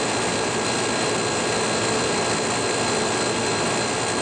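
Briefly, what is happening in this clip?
Amana Cool Zone 18C3MD 18,000 BTU wall air conditioner running steadily: fan air rushing through the grille over the hum of its rotary compressor, with a few faint steady tones and no change in level. The unit is running normally.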